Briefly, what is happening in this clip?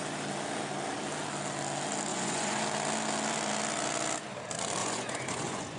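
Supercharged engines of super modified two-wheel-drive pulling trucks.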